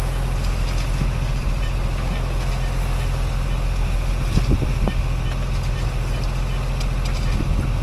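A sailing yacht's inboard diesel engine running steadily under way, a low drone over a constant hiss.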